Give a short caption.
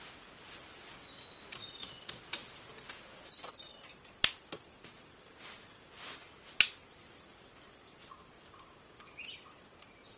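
Machete chopping bamboo.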